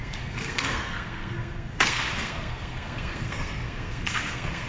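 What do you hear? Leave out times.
Badminton rackets striking a shuttlecock during a doubles rally.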